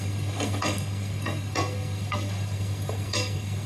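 Wooden spatula stirring prawn thokku in a non-stick kadai, with irregular scrapes and knocks against the pan about twice a second. Under it the thick masala gravy sizzles faintly as it cooks, over a steady low hum.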